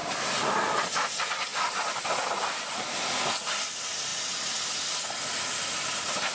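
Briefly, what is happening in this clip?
Pressure-washer jet spraying water onto a car's rear bumper and wheel: a loud, steady hiss of spray whose tone shifts as the jet moves over the surfaces.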